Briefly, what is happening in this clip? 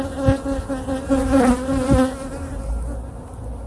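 A honey bee buzzing close by.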